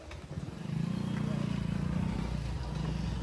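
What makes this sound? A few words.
motorcycle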